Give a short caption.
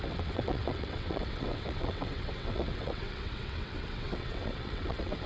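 Steady flight-deck noise of an Airbus A330-200 taxiing on idling engines, heard inside the cockpit: a constant hum and hiss with frequent small clicks and rattles.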